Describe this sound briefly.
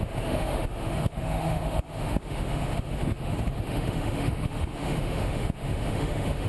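BMW Z4 M Coupe's S54 inline-six heard from inside the cabin under hard acceleration, its pitch climbing in long rising sweeps and falling back at each upshift, over heavy wind and road noise.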